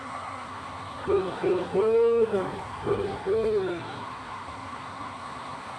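A gas burner runs with a steady rushing noise under a flat steel wok that is being heated to season it. A voice calls out a few drawn-out sounds between about one and four seconds in.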